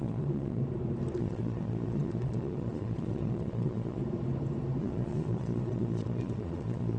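Steady cabin drone of a Boeing 737-800 in flight, heard from inside the passenger cabin: CFM56 engine and airflow noise with a constant low hum.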